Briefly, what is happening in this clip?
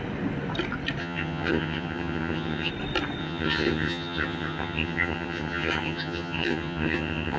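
Close-up eating sounds: mouth chewing with short wet clicks scattered throughout, and fingers squishing rice and egg curry against the plate.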